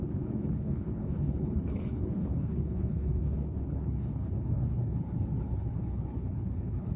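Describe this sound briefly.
Steady low rumble of a car driving, heard from inside the cabin: engine and tyre noise.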